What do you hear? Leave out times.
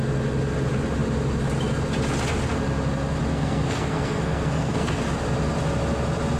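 Interior of a Modulo M108d city bus on the move: the engine running steadily under road and tyre noise.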